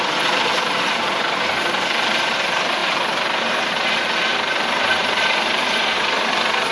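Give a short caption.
Rescue helicopter's rotor and turbine engines running steadily as it hovers close by: a constant rush of noise with a faint steady whine.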